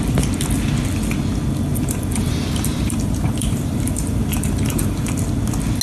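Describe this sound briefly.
A cat chewing wet food from a china saucer.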